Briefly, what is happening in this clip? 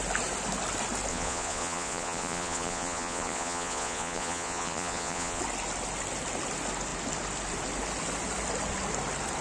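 Shallow brook running over a stony bed: a steady, even rush of flowing water.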